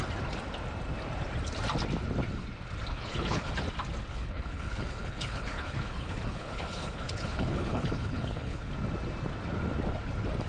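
Wind buffeting the microphone over choppy water slapping against a small boat, with a few light clicks scattered through it.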